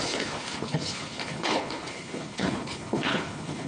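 Slow, heavy footsteps on a stage floor, three distinct steps about a second apart, as an actor imitates an old man's halting walk.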